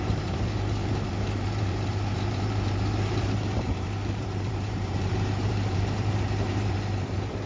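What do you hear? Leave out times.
Diesel tractor engine running steadily while driving, heard from the driver's seat close to its upright exhaust.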